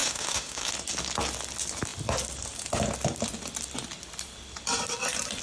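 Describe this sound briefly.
An egg frying in hot oil in a wok, crackling with irregular sharp pops.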